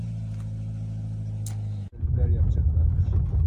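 A steady low engine hum for about two seconds. It cuts off suddenly, and a louder, rougher rumble follows: a car engine and its tyres on a dirt road, heard from inside the cabin.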